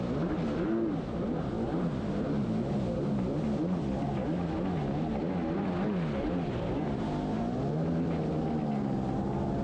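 1998 Kawasaki 750 SXI Pro stand-up jet ski's two-stroke twin engine running hard under way, its pitch rising and falling over and over before settling near the end, over the rush of spray and wind.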